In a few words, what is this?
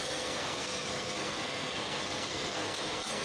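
diesel truck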